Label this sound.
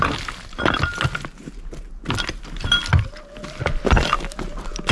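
knocking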